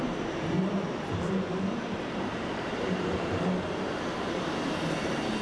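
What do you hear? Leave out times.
Steady din of a busy exhibition hall as an RC model Fendt tractor drives past.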